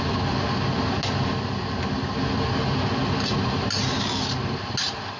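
Cooking spoon stirring a thick cream sauce in a stainless steel pan, knocking and scraping against the metal several times, mostly in the second half. Under it runs a steady low hum.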